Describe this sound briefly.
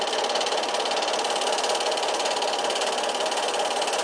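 8mm film projector running: a steady mechanical whir from its motor and film transport.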